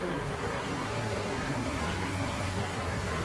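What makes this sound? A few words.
background noise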